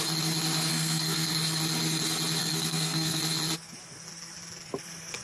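Ryobi ONE+ HP 18V brushless cordless rotary tool spinning a carbide burr against the aluminium intake port of a Predator 212 cylinder head, porting it: a steady high whine with rough grinding. It chatters in quick pulses at first, cuts off suddenly about three and a half seconds in, and starts again near the end.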